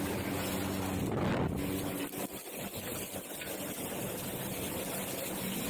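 Steady rushing noise with a low hum from a stall kitchen's wok stoves. It swells loudest about a second in, then eases back.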